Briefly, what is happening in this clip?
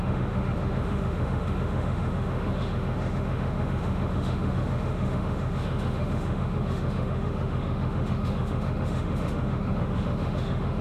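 Narrowboat's engine running steadily at an even pitch and level.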